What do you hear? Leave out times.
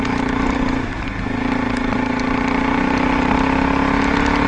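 Suzuki DR-Z400E single-cylinder four-stroke engine running under way on a dirt track, the note steady most of the time and dropping briefly several times before picking up again, with scattered faint ticks.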